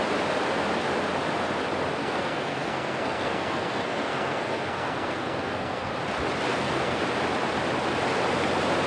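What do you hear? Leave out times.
Flash floodwater rushing across a paved street: a loud, steady rushing of moving water.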